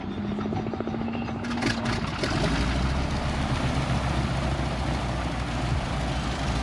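A warbird's piston aero engine starting: a starter whine rises slowly over rapid pulsing for about two and a half seconds, then the engine catches about two and a half seconds in and runs with a loud, steady rumble.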